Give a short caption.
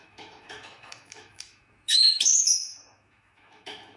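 Lovebirds chirping.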